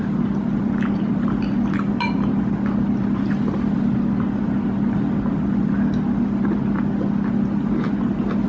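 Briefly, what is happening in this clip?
Close-miked mouth sounds of a person eating rice and spicy squid by hand.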